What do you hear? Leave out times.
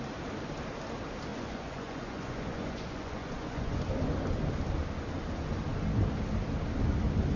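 Steady rain falling.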